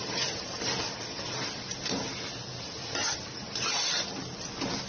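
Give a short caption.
Metal spoon stirring a thick prawn masala in a metal pot over a low, steady sizzle.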